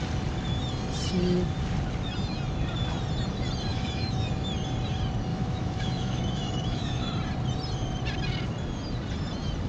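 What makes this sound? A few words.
gulls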